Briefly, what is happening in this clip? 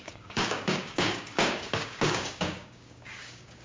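Punches landing on a boxing punching bag.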